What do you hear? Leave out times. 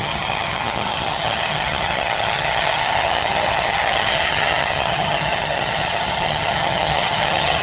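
Jet engines of a taxiing Boeing 737 airliner running as it turns, a loud, steady rush of engine noise and jet blast.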